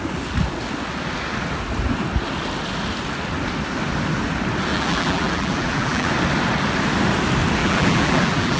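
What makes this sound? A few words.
ocean waves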